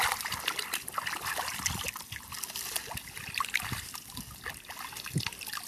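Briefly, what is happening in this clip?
Water splashing and trickling.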